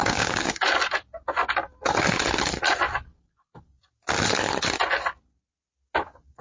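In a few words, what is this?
playing cards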